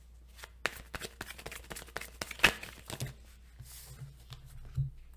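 Tarot cards being shuffled and handled: irregular quick card flicks and papery rustles, the sharpest snap nearly two and a half seconds in.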